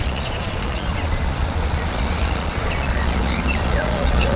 Soundscapes > Nature
A morning recording at Gerntleshaw Common, Staffordshire.
ambience, birds, field-recording, nature, wind